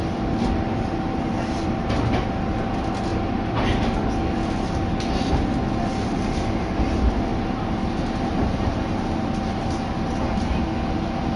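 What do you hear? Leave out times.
Diesel railcar running, heard from inside the car: a steady rumble of engine and wheels with a constant hum, and a few light knocks from the track.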